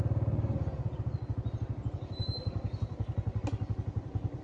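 A small engine running steadily with a fast, even putter. It eases off a little after about a second, and there is a sharp click near the end.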